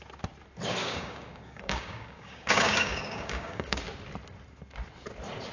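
A basketball thudding and slapping as it is bounced, caught and passed, several separate hits about a second apart, each echoing around a large sports hall.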